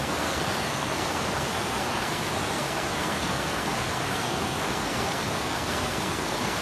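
Fast mountain river rushing over rocks and boulders in white-water rapids, a steady, even rush of water with no breaks.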